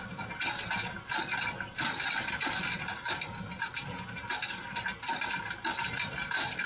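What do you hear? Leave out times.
John Deere 348 square baler with its #42 pan kicker (ejector) running while baling: a steady mechanical clatter and rattle with rapid irregular knocks, over a tractor engine.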